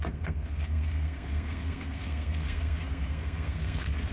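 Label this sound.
cleaver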